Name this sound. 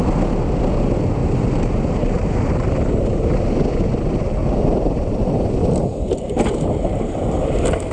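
wind noise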